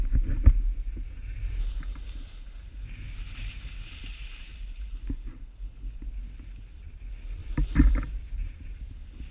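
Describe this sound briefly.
Skis sliding and scraping over packed snow.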